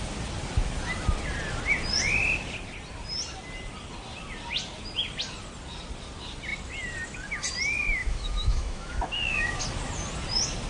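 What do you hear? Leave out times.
Several birds calling and singing: many short whistled chirps and slurred notes, some rising and some falling, over a low background rumble.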